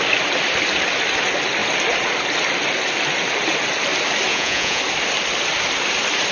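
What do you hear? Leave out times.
Shallow, silty hill stream rushing steadily over boulders and stones in small rapids.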